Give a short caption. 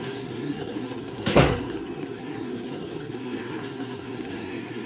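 Metal fidget spinner spinning on a wooden tabletop, giving a steady whir.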